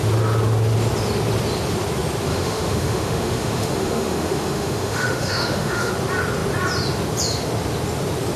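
Outdoor woodland ambience: a crow caws several times in quick succession about five and a half seconds in, small birds give short high chirps that fall in pitch, and a steady low hum runs underneath. A brief, louder low hum sounds about half a second in.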